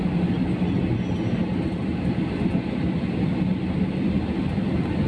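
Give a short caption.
Steady cabin noise inside a jet airliner: the turbofan engines and rushing airflow make a loud, even rumble with a constant low hum underneath.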